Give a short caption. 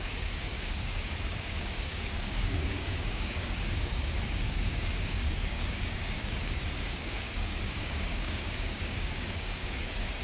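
Steady hiss of heavy rain during a thunderstorm.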